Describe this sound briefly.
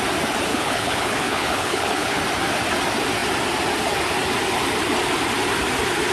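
Steady rushing of a small stream running over loose stones and rubble left by a landslide.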